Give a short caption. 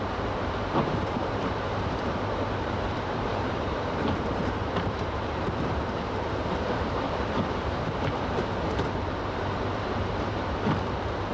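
Road noise heard from inside a car driving on a wet, slushy highway: a steady low drone of engine and tyres under an even hiss, with a few faint ticks.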